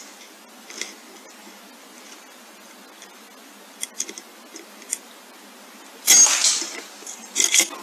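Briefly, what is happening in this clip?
Sharp clicks from an Airmaks Krait L .22 PCP air rifle.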